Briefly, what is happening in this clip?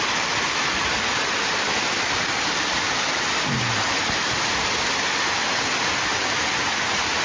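Steady rushing of a small waterfall and stream water running into a shallow rock pool.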